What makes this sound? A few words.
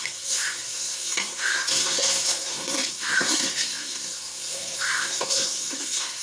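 stirring pot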